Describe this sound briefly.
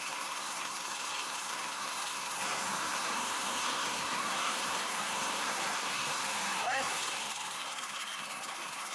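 Iseki five-row riding rice transplanter's engine running steadily under load as the machine drives through the flooded paddy and plants seedlings, with mechanical clatter from the machine.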